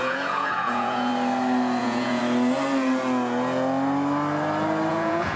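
BMW E36 race car's engine running hard through a hairpin, its pitch climbing steadily over the second half, with tyres skidding near the start as the car slides.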